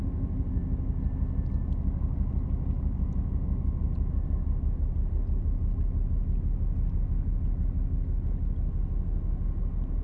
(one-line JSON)
{"title": "Quevillon, France - Boats", "date": "2016-09-18 12:50:00", "description": "Three industrial boats are passing by on the Seine river, the Bangkok, the Jasmine C and the Orca. All these boats are going to Rouen industrial harbor.", "latitude": "49.42", "longitude": "0.94", "altitude": "2", "timezone": "Europe/Paris"}